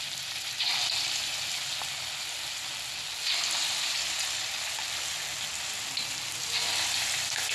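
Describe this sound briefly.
Tofu, egg and sausage balls deep-frying in hot oil in an aluminium wok: a steady sizzle with crackles and pops, swelling several times as fresh balls of batter are dropped in.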